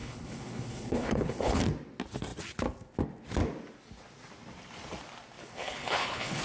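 Several sharp knocks and thumps in quick succession, with a single knock near the end: handling noise close to the microphone.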